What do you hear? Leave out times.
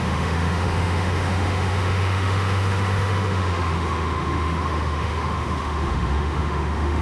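Diesel engine of heavy earthmoving machinery running steadily: a continuous low drone with a fainter steady whine above it.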